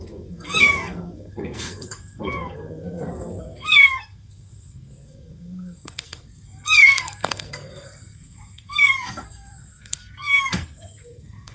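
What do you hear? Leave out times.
A young kitten crying over and over.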